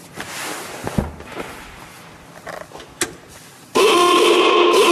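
The 1919 Pierce-Arrow Model 51's electric ahooga horn sounding once, loud, starting suddenly about three and a half seconds in and holding a steady tone. Before it, a few light knocks.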